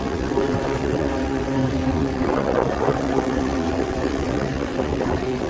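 An engine drones steadily with several even tones, settling slightly lower in pitch about two seconds in.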